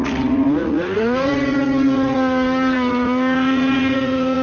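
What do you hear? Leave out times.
Polaris AXYS RMK snowmobile's two-stroke engine revving up and down again and again under throttle while riding in deep snow.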